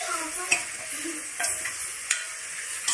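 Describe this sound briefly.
Mushrooms and masala sizzling in an open pressure cooker while being stirred with a steel ladle. The ladle scrapes and knocks against the pot several times.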